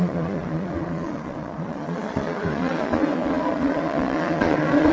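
Audi Quattro engine, out of sight, revving as it drives along the road: its pitch and loudness sag about one and a half seconds in, then climb steadily as it accelerates and comes closer.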